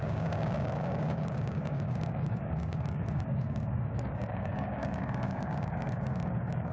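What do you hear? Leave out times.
B-1 bomber's four afterburning turbofan engines at full power on the takeoff roll.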